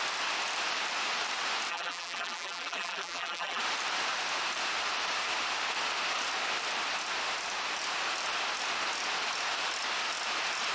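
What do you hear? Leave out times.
Heavy rain coming down outside, a loud, steady hiss.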